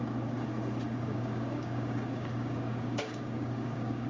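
Steady low machine hum of kitchen equipment, with light clicks of a serving spoon against steel pans and a foam container as food is dished out, and one sharper clack about three seconds in.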